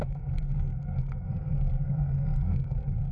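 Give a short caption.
Fat-tire mountain bike rolling over packed snow and frozen dirt: a steady low rumble from the tyres and frame, with a few sharp knocks and rattles from bumps in the trail.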